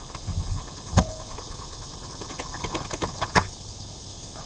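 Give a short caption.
A steady high insect chorus, with a few scattered light clicks and knocks from handling the steel tongue jack of a boat trailer.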